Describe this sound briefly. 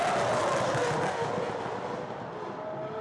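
Ferrari Formula 1 car's engine at high revs on track.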